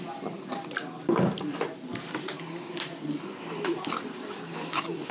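Plastic spoon stirring a fluffy-slime mixture in a plastic bowl: soft squishing with scattered light clicks, and one sharp knock about one and a half seconds in.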